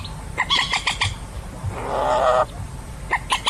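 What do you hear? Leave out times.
Common moorhen calling.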